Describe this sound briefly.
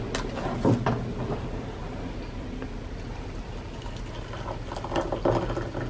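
Hot water poured from a Russell Hobbs electric kettle into a ceramic mug, a soft steady pouring hiss with clinks and knocks of handling.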